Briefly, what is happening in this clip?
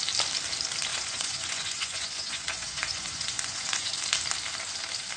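Oil sizzling and crackling in a nonstick frying pan.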